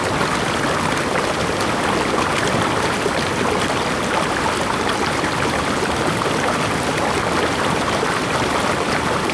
初英親水生態公園, 南華村 - Streams
Streams of sound, Hot weather
Zoom H2n MS+XY